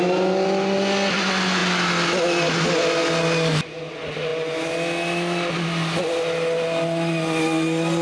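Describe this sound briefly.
Dallara F301 Formula 3 single-seater racing engine at full throttle, its pitch climbing and dropping again and again as it accelerates, shifts gear and brakes for the hairpins.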